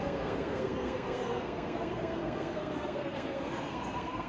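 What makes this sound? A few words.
subway train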